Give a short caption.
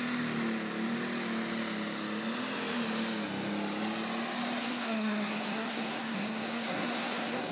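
Diesel pulling tractors running flat out under load.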